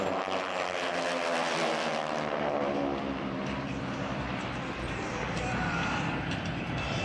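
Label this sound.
propeller airplane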